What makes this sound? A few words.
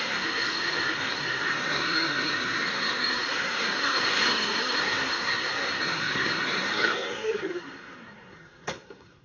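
vacuum cleaner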